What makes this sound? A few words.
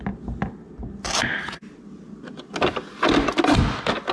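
knife chopping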